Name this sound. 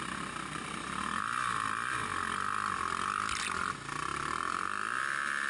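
engine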